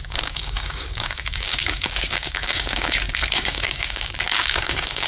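Foil wrapper of a football trading-card pack crinkling as it is picked up and torn open by hand, an irregular run of sharp crackles growing louder near the end.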